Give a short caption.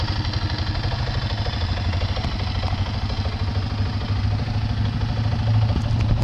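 2010 Arctic Cat 650 ATV engine idling steadily.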